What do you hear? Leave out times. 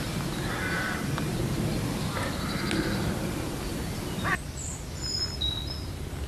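Small birds singing and crows cawing.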